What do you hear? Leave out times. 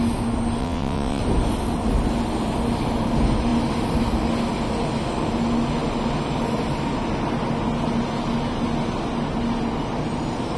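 Shinkansen train at the platform, a loud steady rumble with a constant low hum running under it.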